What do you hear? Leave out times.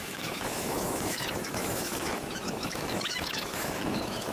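A bicycle rattling and clicking as it rides along a sidewalk, over a steady rush of wind and road noise, played back sped up.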